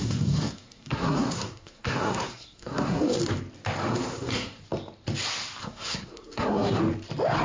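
Plastic scraper rubbed in repeated sweeping strokes, about one a second, across the plastic protective film of a diamond painting canvas, pressing out air bubbles trapped under the film.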